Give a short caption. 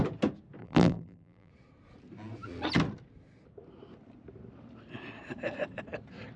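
A few knocks and clunks.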